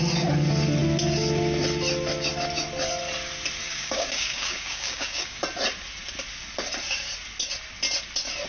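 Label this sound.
frying onions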